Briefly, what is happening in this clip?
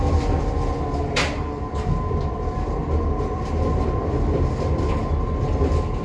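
A Tatra Electric Railway narrow-gauge electric railcar running, heard from inside the passenger compartment.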